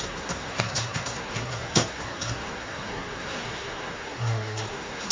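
Computer keyboard keystrokes: a quick, irregular run of soft key clicks through the first half, then a few more near the end.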